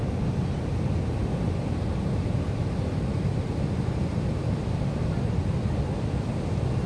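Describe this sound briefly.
Spillway in flood after heavy rain, its floodwater rushing and churning over the drop in one steady, unbroken rush of noise.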